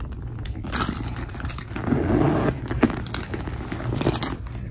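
A tote bag being handled: the bag's material rustling and crinkling, with a few sharp clicks of its metal hardware, the loudest about a second in.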